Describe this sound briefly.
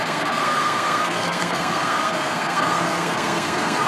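Utility truck's engine running steadily while it drives the hydraulics of a tandem reel loader as it lifts a cable reel aboard.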